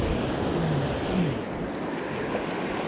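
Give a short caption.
Ocean surf breaking and washing up the beach, with wind rumbling on the microphone.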